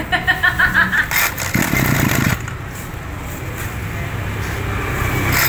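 Small Maruyama brush cutter engine idling just after being pull-started. There is a quick stuttering run of pulses in the first second and a short loud rush of noise about two seconds in.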